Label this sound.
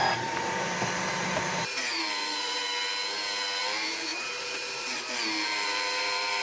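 drum sander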